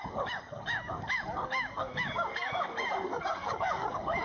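Several chimpanzees calling at once: a fast, overlapping series of rising-and-falling hoots, two or three a second, over a low rumble.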